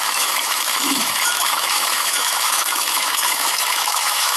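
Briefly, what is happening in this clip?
Steady high-pitched hiss with a faint fine crackle: outdoor ambience.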